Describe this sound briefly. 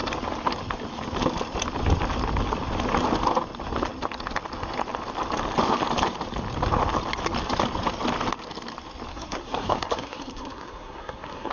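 Mountain bike riding fast down a rough dirt and stone singletrack: the tyres roll and crunch over the ground and the bike rattles and knocks over bumps and rocks.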